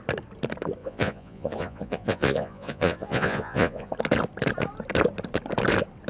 greifswald, fischmarkt: brunnen - the city, the country & me: fountain
gurgling drain of a fountain, playing children
the city, the country & me: october 7, 2010